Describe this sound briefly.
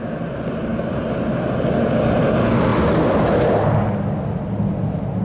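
A vehicle, seen as a truck, passes on the road close by.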